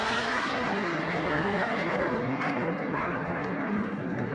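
Loud jet roar of a formation of F/A-18 Hornet jets flying past, slowly fading as they move away.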